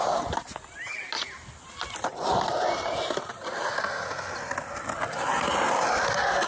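Skateboard wheels rolling over smooth concrete, swelling and fading as riders pass, with a run of sharp clacks from the boards.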